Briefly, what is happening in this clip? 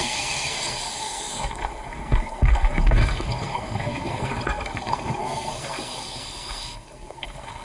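Underwater sound through a camera housing.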